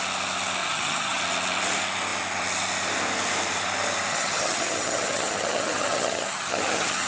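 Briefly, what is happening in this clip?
Tigercat 726M mulcher running under load, its engine and Rowmec-style cutterhead giving a loud, steady machine noise.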